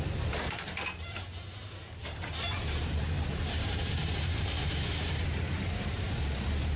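CASE backhoe's diesel engine running under load, easing off for a moment and then revving up again about two and a half seconds in. There is a clatter of knocks about half a second in.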